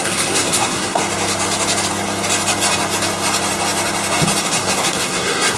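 Pastel pencil scratching across textured pastel paper in repeated short shading strokes, with a steady low hum underneath.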